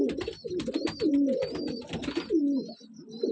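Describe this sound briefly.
Domestic pigeons cooing over and over in low, rolling calls.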